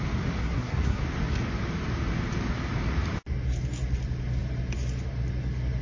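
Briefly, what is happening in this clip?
Steady low rumble of an idling vehicle engine with outdoor noise.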